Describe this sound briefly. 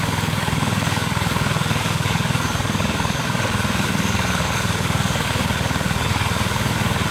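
Airbus H145 rescue helicopter running on the ground with its main rotor turning. A steady turbine whine sits over the rotor noise, with no change in level.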